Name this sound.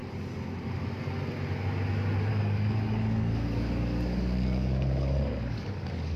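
car engine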